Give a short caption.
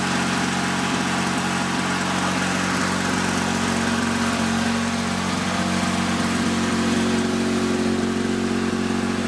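1965 Lawn-Boy model 5233's freshly rebuilt two-stroke engine running steadily.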